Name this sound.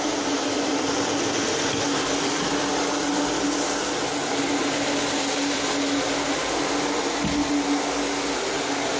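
carpet agitator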